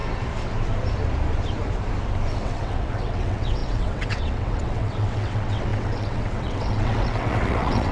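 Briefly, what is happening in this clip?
City street ambience.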